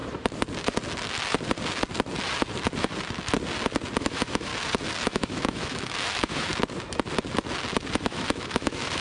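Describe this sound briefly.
Aerial fireworks display in a rapid, continuous barrage.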